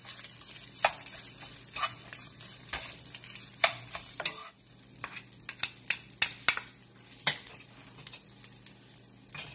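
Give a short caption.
Cooked rice and vegetables being stir-fried in oil in a nonstick pan.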